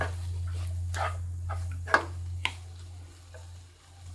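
Wooden spatula stirring and scraping cooked raw-banana pieces in a ceramic-coated frying pan, with a few sharp knocks against the pan, the loudest about two seconds in. The stirring dies away after about three seconds over a steady low hum.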